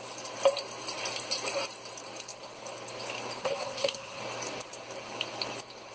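Over-the-range microwave's vent fan running steadily, drawing off the vapour from the pot. Under it, garlic fries in hot oil and a spatula knocks against the pot a few times.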